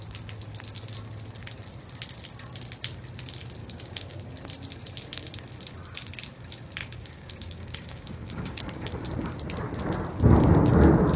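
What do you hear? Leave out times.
Rain falling onto a concrete patio, with many small drop ticks over a steady hiss.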